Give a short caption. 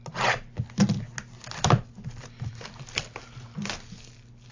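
A cardboard trading-card hobby box and its packaging being torn open by hand: a run of tearing, crinkling and clicking handling noises, over a steady low hum.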